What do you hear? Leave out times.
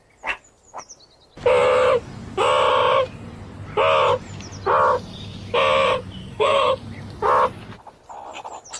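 Meerkat calling.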